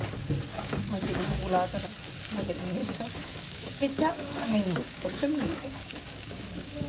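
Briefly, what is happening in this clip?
Chicken pieces sizzling in a hot nonstick frying pan while a wooden spatula stirs them, with frequent scraping and knocking against the pan.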